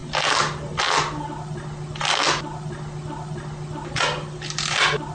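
A sharp blade scraped in short strokes across the SuperFabric guard-plate surface of a HexArmor SteelLeather II glove in a cut-resistance test. There are about seven strokes, the first few longer rasps and the later ones shorter and sharper.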